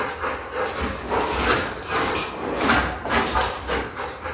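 A golden retriever whimpering softly in short, scattered sounds, excited at a family member coming home.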